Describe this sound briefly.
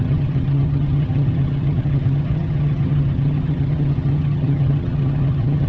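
Kubota M6040 tractor's four-cylinder diesel engine idling steadily, heard from inside the cab.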